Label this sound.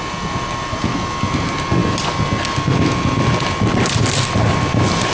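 horse hooves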